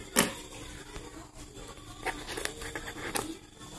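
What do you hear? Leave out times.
Cardboard box and its clear plastic tray being handled and pulled open: faint scattered clicks and rustles.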